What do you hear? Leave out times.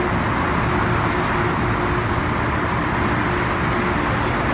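Amtrak Northeast Regional passenger cars rolling past a station platform, with the steady noise of steel wheels running on the rails.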